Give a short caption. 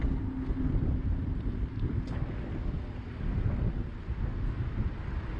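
Wind buffeting a GoPro action camera's microphone while riding a bicycle along a paved path, over a low rumble of the moving bike.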